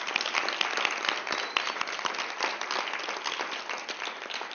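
Audience applauding: many hands clapping densely together, tapering off near the end.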